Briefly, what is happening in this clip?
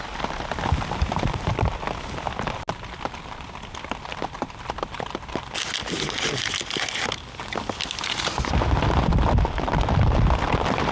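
Rain pattering on the canvas of a lavvu tent, heard from inside: a dense, irregular patter of drops with now and then a heavier drop landing as a louder tap.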